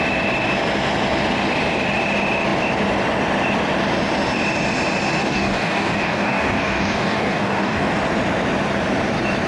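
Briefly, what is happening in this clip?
Steady jet-turbine running noise from an airliner at the airport, a constant hum and whine that stays even in loudness.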